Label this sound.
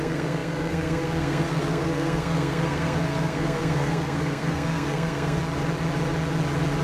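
drone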